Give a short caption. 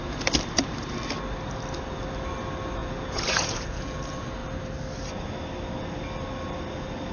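Steady low rumble of ship and industrial machinery across the harbour water.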